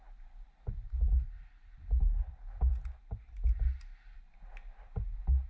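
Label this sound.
thumps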